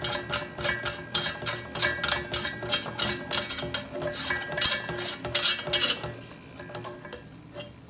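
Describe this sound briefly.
Brass hex lock nut being spun by hand onto the threaded shank of a chrome stand-up faucet against its metal base plate.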